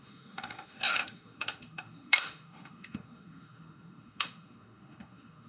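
Chunks of raw meat dropped by hand into the stainless-steel bowl of an electric meat chopper, giving about half a dozen sharp knocks and clinks against the steel, the loudest about two seconds in.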